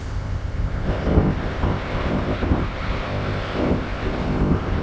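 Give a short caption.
Goods truck running at road speed, heard from inside the cab: a steady low engine and road rumble with wind noise.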